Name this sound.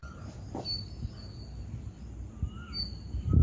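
bird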